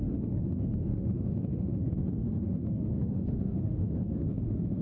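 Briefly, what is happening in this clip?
Airliner cabin noise while taxiing: a steady low rumble of the engines and the plane rolling along the ground, unchanging throughout, with a faint high-pitched steady whine above it.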